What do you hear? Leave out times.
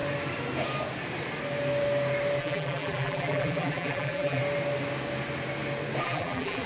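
Goldtech Rhino KM512 large-format printer printing: a steady whine from the print-head carriage that stops and starts again several times, with short clicks at the breaks, over a constant low machine hum.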